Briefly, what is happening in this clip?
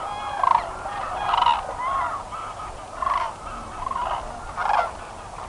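A flock of common cranes calling, many short calls overlapping.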